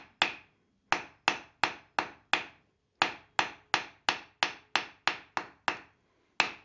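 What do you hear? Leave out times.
Hand hammer striking a hot steel bar on the anvil face, drawing out a taper.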